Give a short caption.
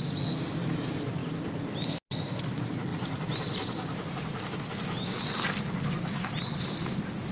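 A bird chirping faintly outdoors.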